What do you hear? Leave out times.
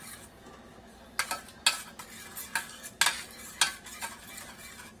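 Metal spoon stirring barbecue sauce in a stainless steel frying pan, clinking and scraping against the pan in sharp, irregular clicks.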